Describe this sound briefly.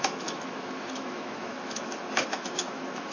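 Scattered light clicks and taps of a small screwdriver and fingers on the screws and plastic frame of a laptop's screen panel.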